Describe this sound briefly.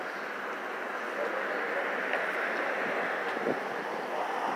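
Street traffic noise.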